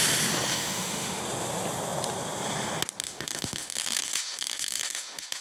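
Two small F1 youth fireworks ('Meteoriten'): their lit fuses hiss steadily, loudest at first and then fading. About three seconds in they break into a fast, irregular crackle of sharp snaps, which stops at the end.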